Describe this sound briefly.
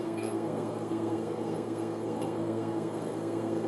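A steady machine hum.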